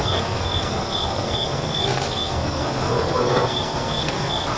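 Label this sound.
insect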